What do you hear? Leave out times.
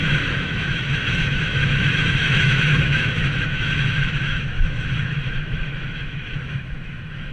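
Wind rushing over an action camera's microphone and ski or board edges scraping across packed, chopped-up snow during a fast run down a groomed slope.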